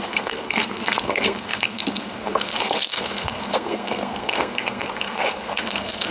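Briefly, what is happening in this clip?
Soft, irregular crackling and crunching clicks close to the microphone.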